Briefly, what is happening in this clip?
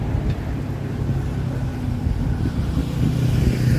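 Road traffic with a car engine running.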